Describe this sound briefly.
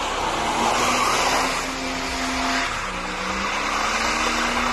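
Ford Falcon sedan doing a burnout: the engine is held at high revs that swing up and down while the spinning rear tyres squeal and skid.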